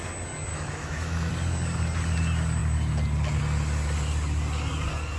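Engine sound of a radio-controlled scale dump truck driving: a steady low diesel-like drone.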